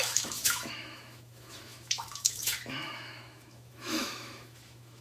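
Water splashing and dripping into a bathroom sink in a few short bursts as a warm wet washcloth is wrung out; a softer swell of sound about four seconds in.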